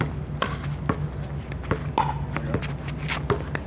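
A pickleball rally: sharp pops of paddles striking the plastic ball, with the ball bouncing on the hard court between hits, at irregular intervals. The loudest hit comes a little past halfway.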